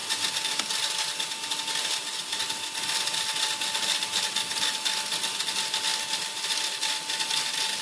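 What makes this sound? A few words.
vacuum cleaner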